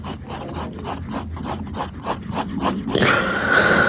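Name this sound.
pencil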